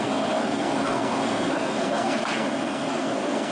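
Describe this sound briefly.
Steady roar of lit gas wok burners in a street-food kitchen.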